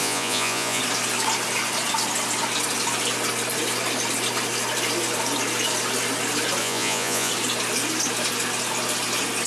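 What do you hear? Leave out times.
Steady running water in an aquarium, with a low steady hum underneath and a few faint drips or ticks.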